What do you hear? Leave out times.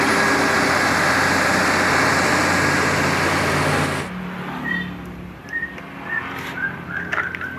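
Concrete mixer truck running steadily.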